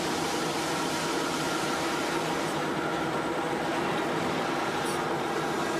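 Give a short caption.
Three-roll thread rolling machine running on a pipe, a steady, loud mechanical hum and clatter.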